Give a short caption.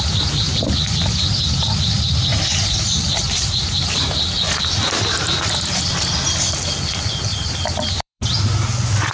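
An insect calling in a fast, even, high-pitched pulsing trill, with scattered light clicks and knocks from fish and wooden sticks being handled on a stick grill rack over charcoal.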